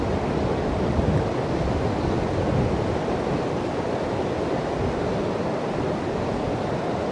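River water rushing steadily past the bank, a continuous noise of fast-flowing current.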